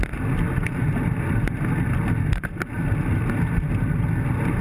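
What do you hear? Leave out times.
Steady wind and road rumble picked up by an action camera on a road bike riding over rough asphalt, with a few sharp knocks from bumps in the road.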